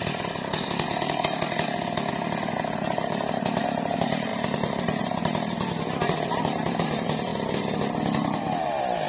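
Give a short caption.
STIHL MS 381 two-stroke chainsaw cutting wood.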